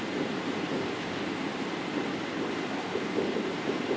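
Steady low hiss of room noise in a lecture room, without speech.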